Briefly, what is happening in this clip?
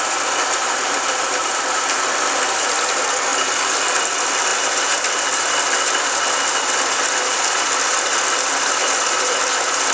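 1981 Dainichi SHB heavy-duty engine lathe running under power, its chuck spinning a bar while the tool takes a cut. The gearhead and cut make a steady mechanical din with a steady whine.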